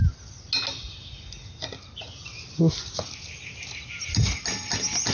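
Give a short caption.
Scattered metal clicks and knocks of a spanner and brass fittings being worked on a gas cylinder's charging valve.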